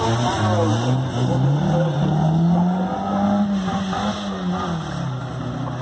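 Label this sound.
car engine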